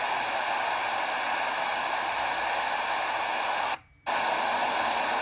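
Steady shortwave static hiss from a Degen DE1103 portable receiver's speaker, tuning through empty frequencies just above 3000 kHz in single-sideband mode. About four seconds in, the sound cuts out for about half a second as the receiver jumps ahead to a new frequency.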